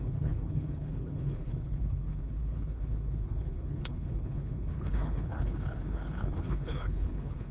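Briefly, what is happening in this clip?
Steady low rumble of road and engine noise inside a car's cabin while it is driven.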